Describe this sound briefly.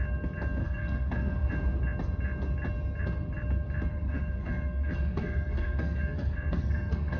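Covered hopper cars rolling past a level crossing: a steady low rumble of wheels on rail.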